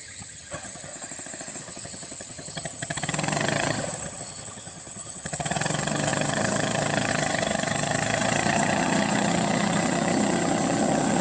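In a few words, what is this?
boat engine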